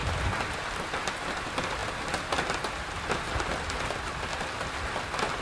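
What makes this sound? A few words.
rain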